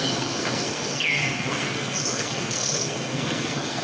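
Bird and insect ambience: about a second in, a bird gives a clear whistled call that falls in pitch and then holds briefly, followed by a short chirp, with high insect buzzing over a steady background hiss.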